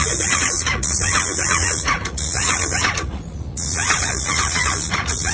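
Paint spray gun on an extension pole spraying in bursts: a loud, high hiss as the trigger is held, cut off briefly about every second, pausing for about half a second in the middle, then spraying again.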